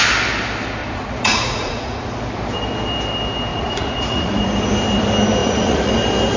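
ERBEND MFAS 3230 CNC servo folder cycling after a foot-pedal start: two sharp metallic clanks with a ringing tail about a second apart, then the servo drives run with a steady high whine and a low hum that builds toward the end.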